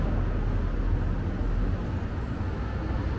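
Outdoor street noise: a steady low rumble with no distinct events.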